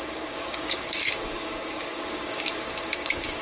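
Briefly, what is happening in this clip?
Steel parts of a 1911 pistol clicking and clinking while it is field-stripped by hand, as the recoil spring and guide come out and the barrel is worked out of the slide. The clicks are scattered and irregular.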